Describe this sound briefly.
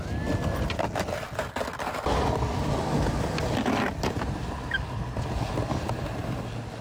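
Skateboard wheels rolling on concrete, with several sharp clacks of the board hitting the ground as tricks are popped and landed.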